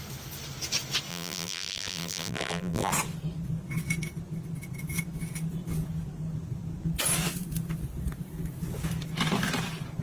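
Hands rubbing hand cream together with a soft swishing, then a ceramic candle jar handled and set down, giving a few sharp knocks spread out over the rest.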